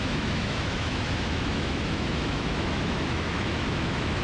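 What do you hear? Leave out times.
Yak-52's nine-cylinder M-14P radial engine running in flight, under a heavy rush of wind over the wing-mounted camera. The sound is loud and steady.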